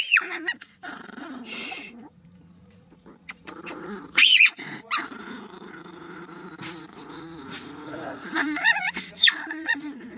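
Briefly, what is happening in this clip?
Small chihuahua growling with its teeth bared: a long low rumbling growl broken several times by short, sharp, loud snarling outbursts.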